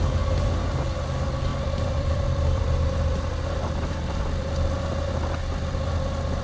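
Moto Guzzi V7 850 Special's air-cooled V-twin engine running steadily while the motorcycle is ridden at low speed.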